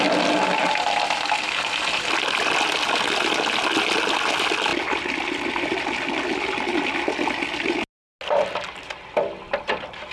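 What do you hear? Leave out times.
White powder poured from a paper sack into a metal bucket of water, a steady pouring hiss. After a break it is stirred in with a wooden stick while more is poured: uneven sloshing and scraping with small knocks against the bucket.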